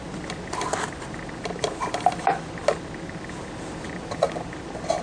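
Scattered light clicks and taps of a trading card in a hard plastic holder and its tin being handled, the sharpest about two and a half seconds in.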